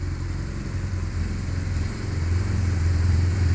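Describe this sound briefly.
Engine of a BMW GS adventure motorcycle, a horizontally opposed boxer twin, idling steadily with a low, pulsing hum that grows gradually louder.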